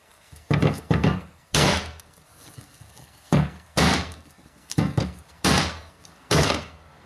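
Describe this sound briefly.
A whole coconut on a concrete floor struck again and again with a hatchet to crack its hard shell.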